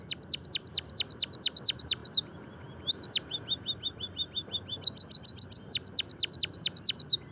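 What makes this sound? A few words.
munia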